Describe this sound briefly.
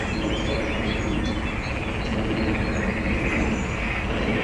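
Marsh ambience.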